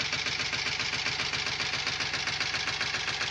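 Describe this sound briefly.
Single-cylinder diesel engine of a three-wheel mini tractor running steadily with a fast, even knock, pulling a tine cultivator through the soil.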